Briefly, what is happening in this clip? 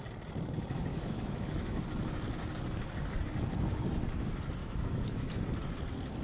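Wind rushing over the microphone on an open fishing boat, over a steady low rumble.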